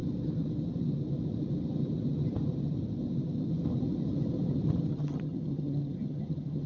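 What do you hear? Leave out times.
Steady low roar of jet engines and rushing air heard inside an airliner cabin during the climb after takeoff.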